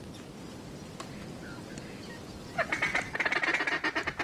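A duck call blown in a fast, loud run of rapid quacks, starting about two and a half seconds in and stopping abruptly.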